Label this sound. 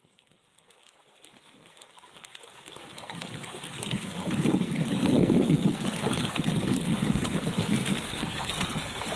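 stream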